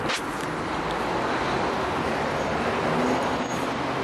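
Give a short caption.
Street traffic: steady road noise of cars driving past.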